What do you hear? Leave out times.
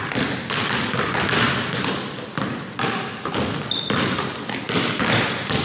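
Basketballs bouncing on a hardwood gym floor in quick, irregular dribbles, with a few short sneaker squeaks.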